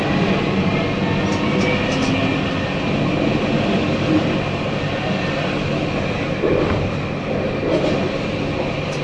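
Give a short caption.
Tram running on rails, with whining tones from its drive that glide up and down as it speeds up and slows.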